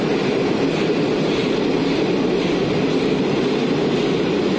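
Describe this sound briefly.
Rail vehicle running at speed, heard as a loud steady rumble of wheels on track.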